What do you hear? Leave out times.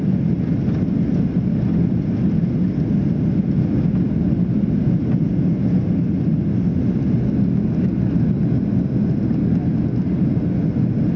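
Steady cabin noise of a Boeing 737-700 in flight on approach, with its flaps extended: the low, even rush of engines and airflow heard from a window seat over the wing.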